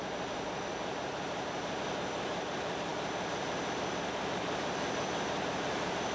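Steady machinery din of a ship's engine room: a continuous mechanical rumble and hiss with a faint high-pitched whine above it.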